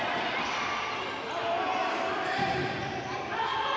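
Voices of spectators and players calling out over one another in an echoing sports hall, over the thuds of a futsal ball being kicked and bouncing on the court.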